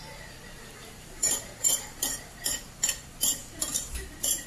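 Metal spoon clinking and scraping against a plate, in a run of sharp strikes about two or three a second, starting about one and a half seconds in.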